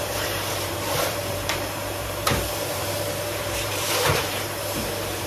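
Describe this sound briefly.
Irregular sharp knocks and clacks, like cupboard doors and hard objects being bumped during housework, over a steady low hum.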